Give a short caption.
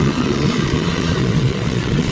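Jet engines of a Boeing 787 taxiing at low power: a steady rumble with a hissing whine.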